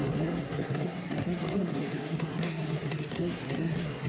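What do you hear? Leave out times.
Harley-Davidson cruiser's V-twin engine running as the motorcycle rides past at low speed.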